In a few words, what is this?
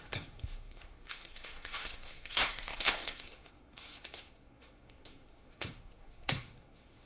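foil wrapper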